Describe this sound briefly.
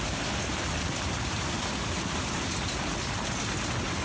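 Heavy rain mixed with hail pouring down steadily: a dense hiss peppered with sharp ticks of hailstones striking the ground and hard surfaces.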